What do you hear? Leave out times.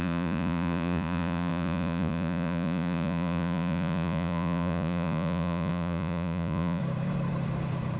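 1976 Yamaha RD400's two-stroke parallel-twin engine running under way.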